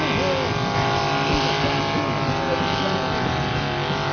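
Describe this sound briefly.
Modified pulling tractor's engine running hard at high revs as it drags the weight sled down the track.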